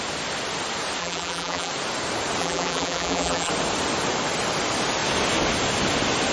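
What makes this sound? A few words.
waterfall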